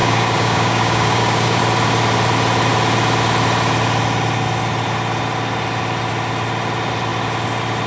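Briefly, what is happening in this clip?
Mercedes-Benz Axor truck's diesel engine being revved.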